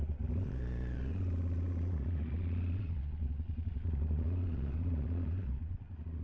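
Motorcycle engine recorded close up on the moving bike, its pitch rising and falling several times as the throttle opens and closes. It fades away near the end.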